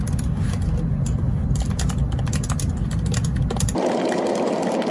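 Typing on a computer keyboard: a quick, irregular run of key clicks over a low hum. About four seconds in the sound cuts abruptly to a steady, different background noise.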